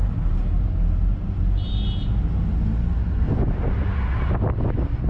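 A moving bus heard from inside: a steady engine and road rumble, with a short high-pitched horn toot about one and a half seconds in.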